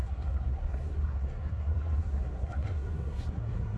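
Steady low rumble of engine and road noise heard inside a car's cabin, with a faint, regular tick about three times a second.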